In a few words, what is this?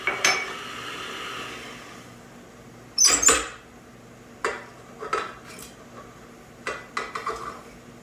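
mixing bowl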